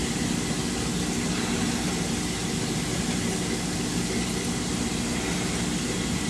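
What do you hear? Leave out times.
Steady mechanical hum with a hiss over it, as from running aquarium pumps and circulating water.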